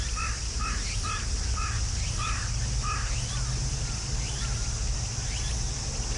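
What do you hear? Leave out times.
Outdoor summer ambience: a steady high-pitched insect chorus over a low rumble.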